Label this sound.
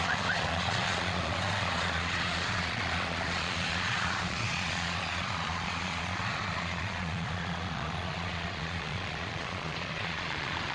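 aircraft engine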